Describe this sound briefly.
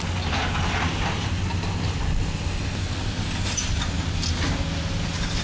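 Diesel engines of tracked excavators running with a steady low drone, with irregular clattering and crunching of concrete rubble being broken and dropped during demolition.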